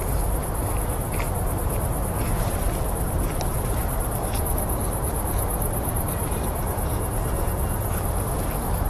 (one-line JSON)
{"title": "Berlin Buch, Pankeplatz - walking direction S-Bahn station", "date": "2021-09-05 19:50:00", "description": "Berlin Buch, Pankeplatz, bridge over almost silent river Panke, walking direction S-Bahn station on a Sunday evening in early September\n(Sony PCM D50, Primo EM272)", "latitude": "52.63", "longitude": "13.49", "altitude": "52", "timezone": "Europe/Berlin"}